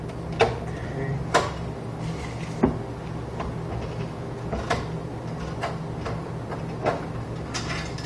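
Sheet-metal fluorescent light fixture being handled: a series of knocks and clicks as the housing is shifted on the table and its metal ballast cover is pried up and lifted off, over a steady low hum.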